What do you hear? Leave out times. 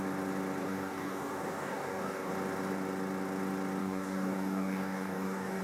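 Small engine running steadily at one constant speed, with no change in pitch, as a grounds-care machine is worked on a baseball infield.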